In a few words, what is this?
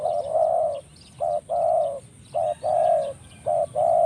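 dove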